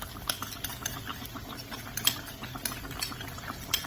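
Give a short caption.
Oil and tomato sauce in a wok bubbling and spitting with small crackles that grow more frequent, while a curry powder and water paste is poured in.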